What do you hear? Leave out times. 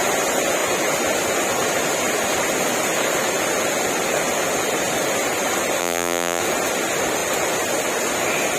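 Steady rain falling on garden plants and surfaces, an even hiss with no breaks.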